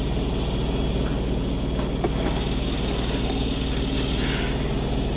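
Steady low hum with a faint high whine over it, and one small click about two seconds in.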